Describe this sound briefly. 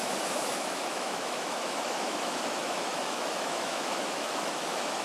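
River water rushing steadily over a shallow stretch of rapids.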